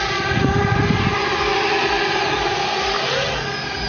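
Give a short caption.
Parrot Bebop 2 quadcopter's motors and propellers whining steadily in flight.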